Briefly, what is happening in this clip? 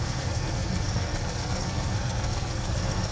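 1976 Chevy Blazer's engine idling steadily, heard up close at its Holley 600 four-barrel carburetor, running smoothly with a newly installed fuel transfer tube.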